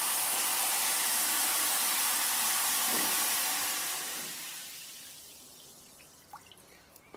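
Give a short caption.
Garden hose spray nozzle running a strong jet of water into a plastic tub of red currants: a loud, steady hiss of spray and churning water.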